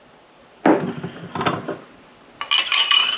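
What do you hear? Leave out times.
Brass tubes and round bars clinking and knocking against one another as they are handled and set down on a wooden bench.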